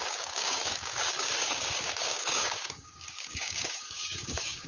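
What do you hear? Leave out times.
Plastic packaging crinkling and rustling as a plastic mailer bag is handled and bubble-wrapped contents and a sealed plastic bag are pulled out.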